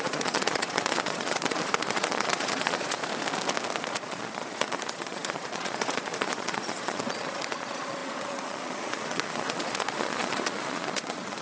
The Gill, Ulverston, Cumbria - Flags
Ulverston Flag Festival. The start of the Cumbria Way. Twenty silk flags flapping on a bright and sunny, windy day in Spring.